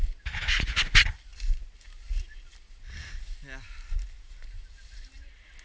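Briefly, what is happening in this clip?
Running footsteps thudding on a dirt trail.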